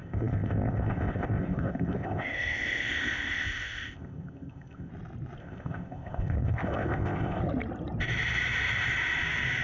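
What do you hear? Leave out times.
Scuba regulator breathing heard underwater: a hissing inhale through the regulator alternating with a rumble of exhaled bubbles, about five breaths.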